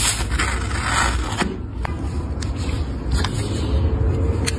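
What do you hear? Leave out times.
A snap-off utility knife blade scraping and cutting through white shoe foam, with crackles and sharp clicks as the material is handled.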